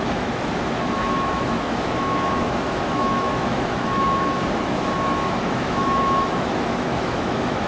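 A warning beeper on airport ramp equipment sounds six evenly spaced beeps, about one a second. Under it runs a steady low rumble from the apron.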